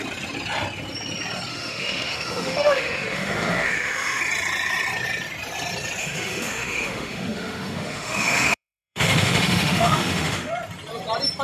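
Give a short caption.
Street traffic sound: car and motorbike engines running and passing close by.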